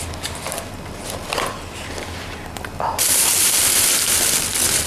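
Light clicks and taps from plastic stationery folders being handled. About three seconds in, a plastic bag is grabbed and crinkles loudly and continuously.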